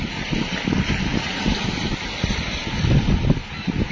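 Wind buffeting the microphone in uneven, low rumbling gusts, over the wash of the Padma river's water along the bank.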